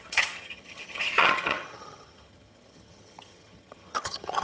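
Crisp air-fried pork crackling being handled and broken, with a sharp crack about half a second in, a brittle crunch about one and a half seconds in, then a quick run of hard crunches near the end, the sound of crackling cooked hard and crispy.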